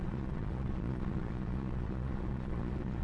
Sound effects > Other mechanisms, engines, machines
250801 194635 PH Ferry boat engine and exhaust system
Ferryboat engine and exhaust system. Recorded between Calapan city and Batangas city (Philippines), in August 2025, with a Zoom H5studio (built-in XY microphones). Fade in/out applied in Audacity.